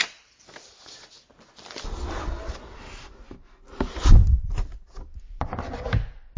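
Paper gift wrapping being cut with a small blade and torn and pulled off a flat boxed frame, rustling and scraping, with a heavy thump about four seconds in and a smaller knock near the end.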